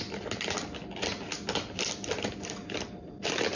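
Kitchen shears snipping through a plastic bag: a run of irregular crisp clicks and crinkles, densest near the end.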